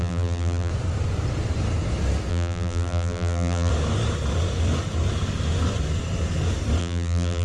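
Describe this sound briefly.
Motor vehicle running: a steady, loud low rumble with no clear rise or fall in pitch.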